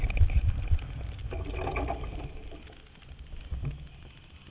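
Mountain bike rolling over a wooden track, heard through a camera mounted on the bike: a low rumble with irregular knocks and rattles, heaviest in the first second, and a brief clatter about two seconds in.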